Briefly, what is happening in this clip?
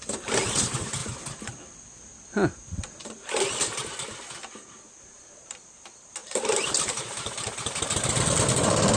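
Clicks and knocks of the mower being handled.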